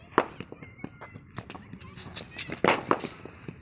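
A GM cricket bat striking a cricket ball in net practice, heard among a run of sharp knocks; the loudest knocks come a little over two seconds in and around three seconds in.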